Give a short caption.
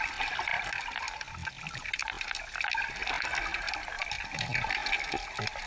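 Underwater sound picked up by a camera while snorkeling: a steady watery hiss with many scattered clicks and crackles, plus a few brief low swooshes of moving water.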